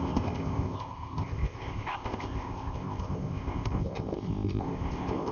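City road traffic heard from a moving e-bike, a steady low rumble, with a short car horn toot about one and a half seconds in.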